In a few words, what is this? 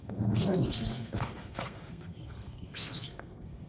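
squeaky toy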